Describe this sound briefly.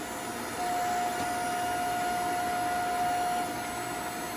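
Hydraulic power unit running: a 5-horsepower electric motor driving a hydraulic pump, with a steady whine.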